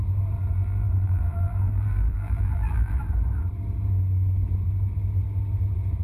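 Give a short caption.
BMW E46 330i's inline-six engine driven hard on a race track, heard from inside the cabin over a loud, deep drone. Its revs climb and drop repeatedly through the lap.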